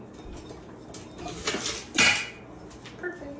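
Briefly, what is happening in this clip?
Kitchen items being handled on a counter: a few sharp clacks and clatters of dishes and utensils.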